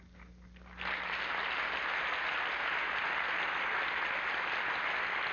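Large audience applauding, breaking out suddenly about half a second in and holding steady.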